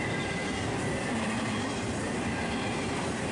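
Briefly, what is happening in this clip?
Double-stack intermodal well cars rolling steadily past: continuous steel wheel-on-rail noise with a faint high squeal from the wheels.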